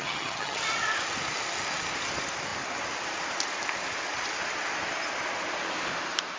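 Steady rushing noise of a bicycle coasting downhill: air rushing past and tyres rolling on asphalt, with a couple of faint ticks.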